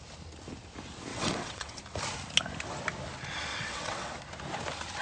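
Soft rustling and handling noise from a person shifting in a car seat and moving a mesh jersey, with a few small clicks.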